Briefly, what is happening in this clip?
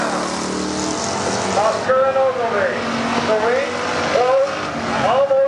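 A pack of thunder car race cars running hard on an asphalt oval, their engines overlapping and rising and falling in pitch as the cars rev and pass one after another.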